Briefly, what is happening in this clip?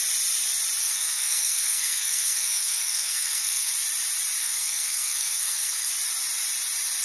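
Compressed-air blow gun hissing steadily while blowing chips and dust off a freshly turned copper motor commutator.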